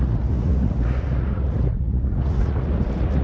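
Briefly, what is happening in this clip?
Mountain bike ridden fast downhill over a dry dirt track. Loud, steady wind rush on the camera's microphone, broken by frequent short knocks and rattles from the bike over rough ground.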